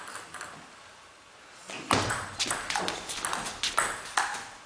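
Table tennis rally: a ball clicking off rackets and the table in a quick run of sharp ticks, several a second. It starts about two seconds in, after a quiet moment while the server gets ready.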